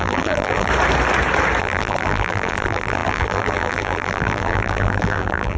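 An audience applauding: many people clapping in a dense, steady patter that stops near the end.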